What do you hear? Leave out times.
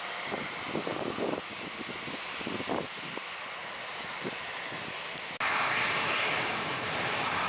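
Distant jet airliner engines running as the aircraft climbs out after takeoff, with gusts of wind buffeting the microphone.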